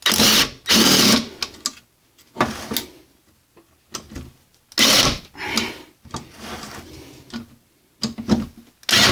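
Power driver running in short bursts with pauses between, backing out the four case bolts of a Bosch alternator.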